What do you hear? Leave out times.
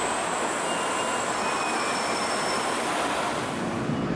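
JR 103-series electric train's wheels squealing in a high, steady squeal as it rolls slowly through curved track.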